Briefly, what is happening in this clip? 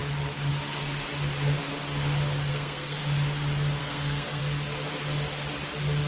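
Steady hum of a small aircraft's motor and propeller in flight, holding an even pitch with a faint high whine above it and an unsteady low rumble beneath.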